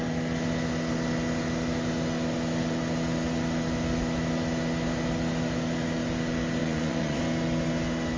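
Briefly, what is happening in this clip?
Steady roar of a glassblowing studio's gas furnaces and blowers, with a deep layered hum.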